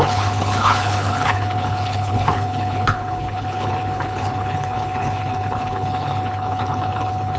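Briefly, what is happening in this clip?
Cream pouring into a hot frying pan of chicken and mushrooms and bubbling faintly as it is stirred.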